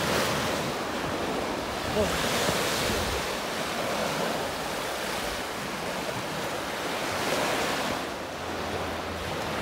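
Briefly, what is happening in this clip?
Waves washing on the shore with wind blowing across the microphone.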